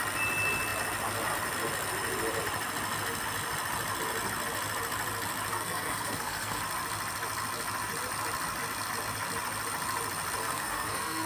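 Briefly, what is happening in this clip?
Fujicascope 8mm film projector running: its motor, belts and pulleys whirring steadily over a constant low hum.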